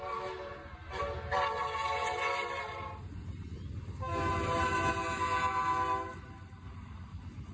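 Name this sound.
train horn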